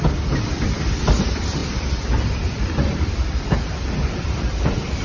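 Steam train pulling past a station platform: the locomotive and its coaches rolling by with a steady rumble, and wheels clicking irregularly over the rail joints.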